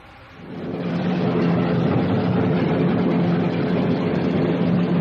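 Twin Allison V-1710 V-12 piston engines of a P-38 Lightning running, a steady low engine drone that comes in less than a second in and then holds.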